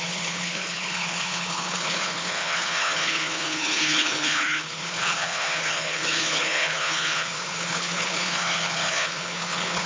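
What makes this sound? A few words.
angle grinder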